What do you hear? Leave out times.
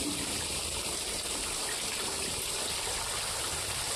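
Tap water pouring in a steady stream into a water-filled metal pot in a sink, splashing on the surface.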